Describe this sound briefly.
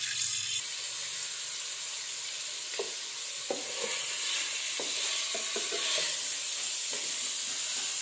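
Tap water running and splashing onto raw chicken pieces in a bowl in a stainless-steel sink as they are rinsed by hand.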